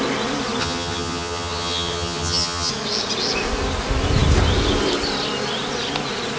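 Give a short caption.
Bees humming as they work blackberry blossoms: a faint, steady hum that wavers in pitch.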